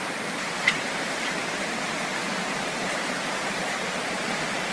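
Shallow river rushing over rocks in small rapids: a steady wash of water noise. One brief click about a second in.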